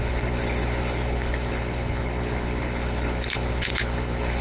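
Computer mouse clicking: a few sharp clicks about three and a half to four seconds in, followed by a short low thud just before the end.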